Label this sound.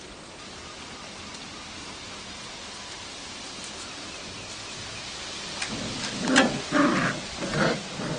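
puppy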